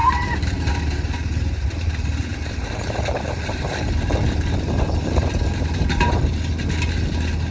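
Motorcycle engine running steadily at speed on a dirt track: a low, even drone with road rumble. A brief shout comes just after the start.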